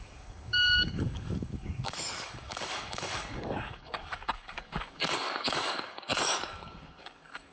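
A shot-timer start beep, then scuffing movement and a string of Glock 44 .22 LR pistol shots, about six loud ones spread over some four seconds with fainter cracks between.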